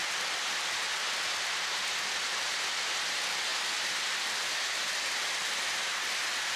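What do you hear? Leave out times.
Steady rushing roar of an O-gauge model freight train running on three-rail track, the wheels and motors of the Burlington diesel and its cars rolling along continuously.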